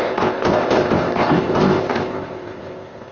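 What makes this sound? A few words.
bangs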